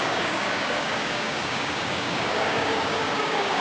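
Steady, even rushing noise in a large church hall, with no distinct events.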